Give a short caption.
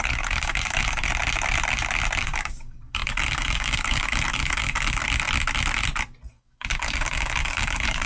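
Rapid typing on a Yunzii x Kzzi Z98 Pro mechanical keyboard with Kzzi Eternity Tactile switches and double-shot PBT KSA keycaps.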